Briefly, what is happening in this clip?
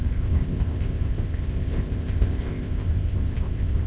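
Inside a moving London bus: the engine's steady low drone, with frequent clicks and rattles from the body and fittings.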